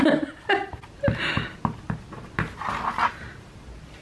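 A woman's short laugh, then soft rustles of cotton fabric and a few light taps as hands handle the glued fabric piece on a tabletop.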